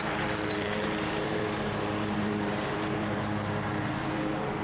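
Engine running steadily: a constant low drone at an unchanging pitch over a steady hiss.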